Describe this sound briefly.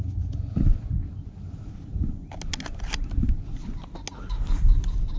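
Shotgun shots.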